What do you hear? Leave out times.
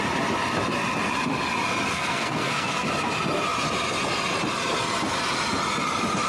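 Welsh Highland Railway narrow gauge steam train, headed by Garratt NG.87, approaching and passing close by, growing steadily louder.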